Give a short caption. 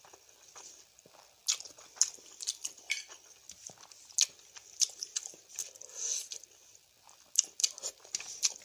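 Close-up wet chewing and lip-smacking of a mouthful of rice and curry, with many irregular sharp smacks, and fingers working the rice against a steel plate.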